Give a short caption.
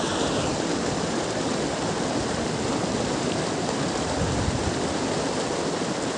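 Churning, foaming river water rushing, a steady even hiss.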